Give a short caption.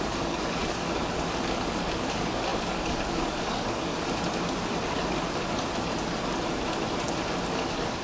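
Steady rain falling on a wet street and pavement: a dense, even hiss with faint scattered drop ticks.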